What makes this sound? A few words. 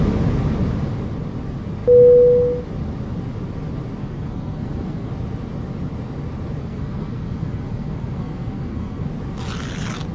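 airplane cabin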